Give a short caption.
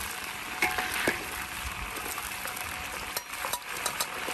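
Chicken pieces sizzling in hot oil in a metal wok, while a perforated metal skimmer clinks and scrapes against the wok several times as it scoops the pieces out.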